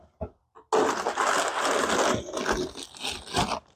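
Cardboard box and its packaging being pulled open and rummaged through: a few short knocks, then a dense crackling rustle for about a second and a half, then scattered crinkles and clicks. It cuts off suddenly near the end.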